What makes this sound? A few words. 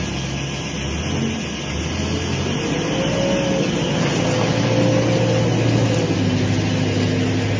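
telehandler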